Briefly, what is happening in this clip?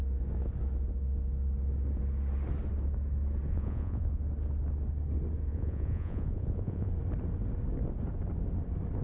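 A car engine running with tyre and road noise while driving, a steady low hum, with wind noise on the microphone.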